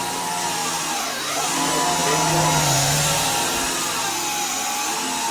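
Skull 1031 7.4-volt toy quadcopter flying close by: its four motors and propellers whir with a steady buzzing whine. The whine dips in pitch about a second in and rises again as the throttle changes.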